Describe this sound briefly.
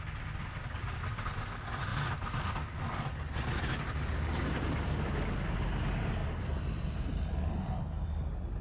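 1999 GMC K3500 pickup pushing snow with a Fisher plow: the engine runs steadily under load while scraping and clattering from the blade and snow grow steadily louder.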